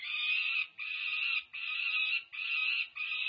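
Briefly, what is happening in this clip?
Peregrine falcon chick wailing: one long, drawn-out call.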